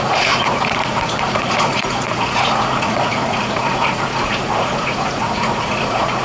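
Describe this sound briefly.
A puppy and a kitten play-fighting on carpet: scattered soft taps, scuffles and small clicks from paws, claws and mouthing. A few sharper clicks stand out.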